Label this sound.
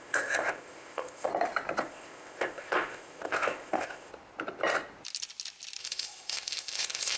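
copper handling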